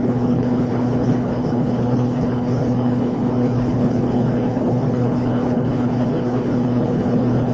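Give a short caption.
Single-engine light aircraft's piston engine and propeller droning steadily inside the cockpit, a loud, even hum with a strong low tone that does not change.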